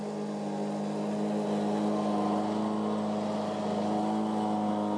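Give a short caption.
Lawn-Boy gas mower's two-stroke engine running steadily under load while mowing.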